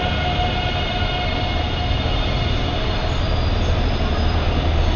Banqiao Station, Banqiao District, New Taipei City - In MRT station platform
In MRT station platform